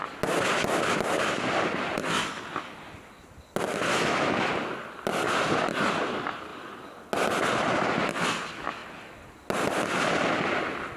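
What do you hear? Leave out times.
Baron Burgh 100-shot firework battery (cake) firing in quick succession.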